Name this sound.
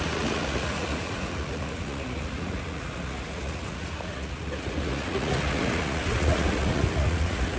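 ocean waves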